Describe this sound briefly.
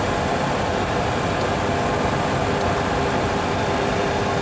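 Steady jet engine and airflow noise of a Boeing 737 Classic flight simulator climbing at set thrust, played through the simulator's sound system.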